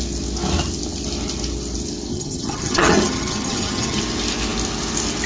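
Sliced onion sizzling faintly in melted butter in a frying pan on a gas burner, with two light clicks, about two and a half seconds in and near the end.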